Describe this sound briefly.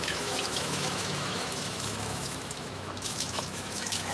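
Running water from a garden hose spraying and splashing onto a dog's coat and the wet concrete beneath, a steady rush with scattered small drips and ticks.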